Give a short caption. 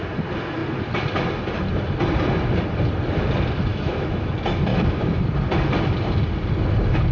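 Freight train cars rolling across a steel girder railway bridge: a steady rumble with repeated clicking and clacking of the wheels over the rails.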